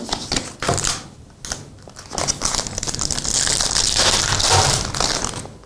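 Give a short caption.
Foil trading-card pack crinkling as it is torn open by hand, after a few light clicks of cards being handled.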